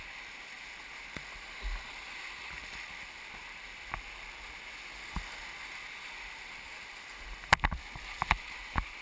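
Whitewater rapids rushing steadily around a kayak, with scattered sharp splashes from paddle strokes and water hitting the boat; a quick cluster of splashes and knocks comes about seven and a half to nine seconds in.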